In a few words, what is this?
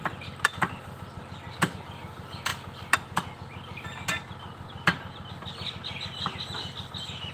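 meat cleaver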